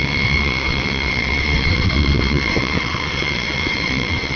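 Jet aircraft engines running, a steady high whine over a low rumble that swells about two seconds in.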